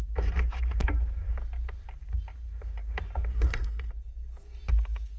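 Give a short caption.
Handling noise from an action camera being carried and moved by hand.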